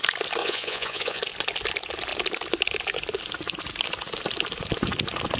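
Thick mashed moong dal pouring from a large aluminium pot into a hot iron kadai of ghee-roasted wheat flour. It makes a steady gushing pour with a dense crackling sizzle as the wet paste lands in the hot ghee.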